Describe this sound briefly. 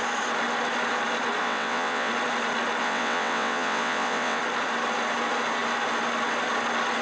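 Metal lathe running steadily while a tangential tool holder's cutter turns a metal shaft. A constant machine sound with several fixed tones and no sudden changes.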